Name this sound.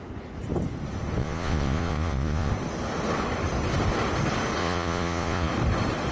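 jet engine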